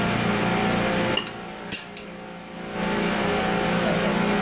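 Steady hum of running pumps and chiller machinery in a mechanical room, with several fixed tones. About one and a half seconds in it cuts out for roughly a second and a half, with two sharp clicks in the gap, then resumes.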